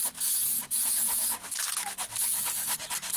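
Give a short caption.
Aerosol spray-paint can spraying in a rapid run of short hissing bursts.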